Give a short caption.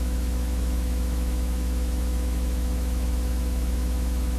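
Steady low buzz with hiss on the soundtrack of a silent 8mm film transfer. A strong low hum and a few fainter steady tones run without change, with no sound from the filmed scene.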